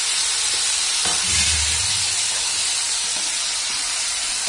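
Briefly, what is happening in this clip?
Sautéed vegetables sizzling steadily in a non-stick wok as boiled wheat-flour macaroni is added and stirred in with a wooden spatula.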